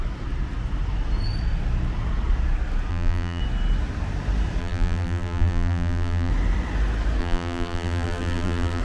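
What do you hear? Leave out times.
Road traffic on a city street: a continuous rumble of car engines and tyres that swells and fades as vehicles pass.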